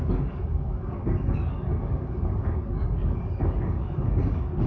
Sound effects > Vehicles
subway Train in Kiyv
recorded on Xaiomi 14 3:51 Open door
metro, station, subway, train, underground